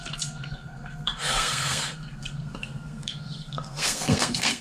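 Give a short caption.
Close-up eating sounds of a man eating instant kimchi ramen noodles with chopsticks: wet chewing and mouth smacks, an irregular run of small clicks.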